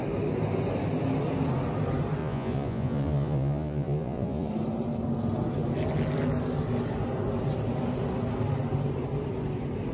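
Several dirt-track limited modified race cars' V8 engines running steadily with no big revs, the cars circling at low speed under a caution.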